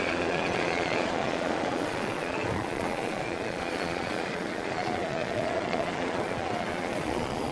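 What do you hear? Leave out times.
Axial Trail Honcho RC rock crawler's electric motor and geared drivetrain whining as it crawls over creek rocks, the whine rising and falling with the throttle. Three sharp knocks as it strikes the stones.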